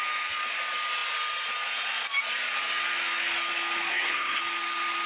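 Vacuum cleaner running steadily with a constant motor whine, its hose being used to suck up Japanese beetles. There is a brief knock about two seconds in.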